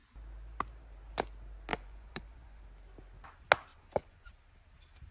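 A knife chopping into a piece of firewood to split off kindling: about six sharp wooden knocks at uneven intervals, the loudest about three and a half seconds in.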